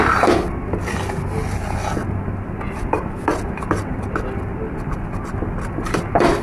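A spatula stirring and scraping thick, sticky flour dough around a steel pan, with a few sharp knocks of the spatula against the pan, the loudest near the end.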